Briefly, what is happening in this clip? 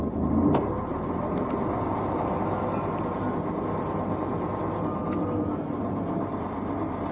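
Vehicle running along a rough, rutted dirt track: steady engine and road rumble.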